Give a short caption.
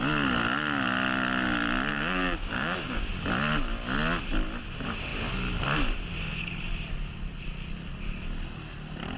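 Yamaha YZ250F four-stroke single-cylinder motocross bike engine being ridden hard, its pitch rising and falling again and again as it revs through the gears, with frequent knocks mixed in.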